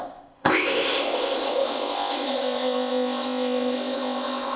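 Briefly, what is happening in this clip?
A few faint knocks of wood being handled.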